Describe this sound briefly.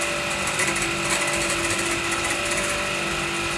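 Clarke 'Shhh' low-noise air compressor running steadily, a continuous motor and pump hum with a few steady tones.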